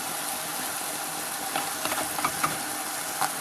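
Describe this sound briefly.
Yum yum dough frying in shallow oil in a cast-iron pot: a steady sizzle.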